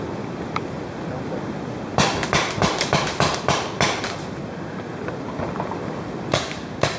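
Paintball markers firing: a rapid string of about ten sharp pops over two seconds, then a slower run of single shots about half a second apart near the end.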